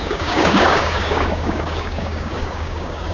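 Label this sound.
ocean waves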